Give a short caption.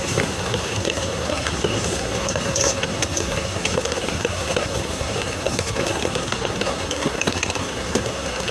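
Steady pouring rain pattering, with scattered sharp ticks of single drops landing close by.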